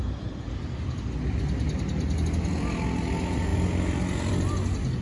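Low engine rumble of a passing motor vehicle, swelling over the middle seconds and easing off near the end.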